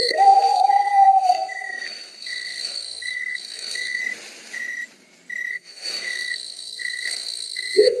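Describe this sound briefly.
Night-time nature ambience.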